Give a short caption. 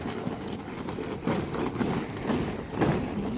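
Soldiers drilling in ranks.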